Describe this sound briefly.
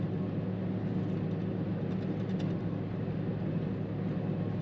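Heavy diesel farm machinery running steadily while chopping: a constant low engine drone with faint rattles now and then.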